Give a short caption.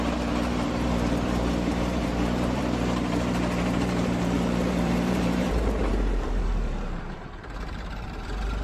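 Diesel engines running.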